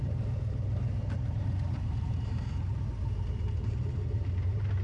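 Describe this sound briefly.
Rock buggy's engine running loud under load as it crawls up a steep dirt and rock climb, its pitch rising and falling as the throttle is worked.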